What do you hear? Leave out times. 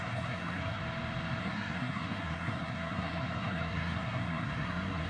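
Tractor pulling a large Pöttinger loader wagon across a field, its engine running as a steady drone with a thin steady tone above it, growing slightly louder as it approaches.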